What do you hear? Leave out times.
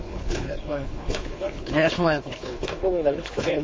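Several people talking and calling out over one another.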